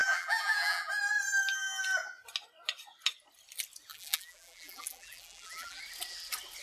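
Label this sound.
rooster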